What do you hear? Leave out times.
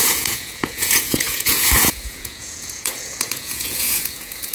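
Dry grass crackling as it burns in a smouldering pile and rustling as it is pushed into the fire with a wooden stick.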